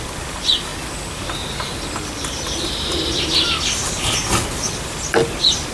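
Small birds chirping in the background, short high calls every couple of seconds over a faint hiss. A few sharp clicks come near the end.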